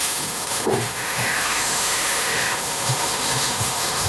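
Water spraying against wet brickwork in a steady hiss, with one sharp knock about a second in.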